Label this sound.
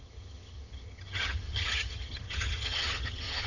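skis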